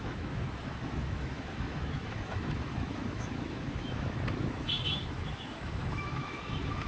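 Homemade RC air boat's electric ducted fan running as the boat speeds across the water: a steady, noisy rumble.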